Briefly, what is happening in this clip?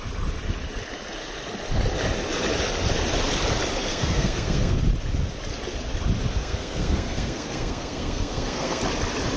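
Seawater surging and lapping against rock walls in a narrow channel, with wind buffeting the microphone in low gusts.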